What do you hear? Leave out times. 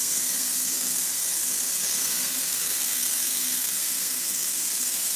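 CNC plasma cutter torch cutting through 1-inch steel plate.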